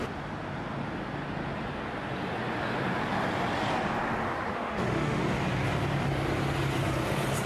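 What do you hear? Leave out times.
Street traffic noise: motor vehicles and motorbikes running and passing.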